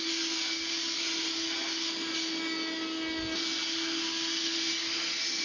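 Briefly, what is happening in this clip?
Portable DeWalt wet/dry shop vacuum running steadily, with a motor whine and airy rush as its hose nozzle sucks debris out of the planer's ways.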